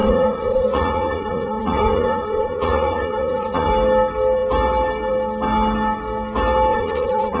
Sunday church-bells. Recorded with H2N, no editing.